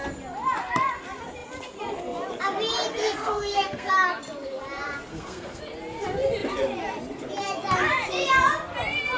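Young football players shouting and calling out during play: high children's voices, several at once in places, in short loud bursts.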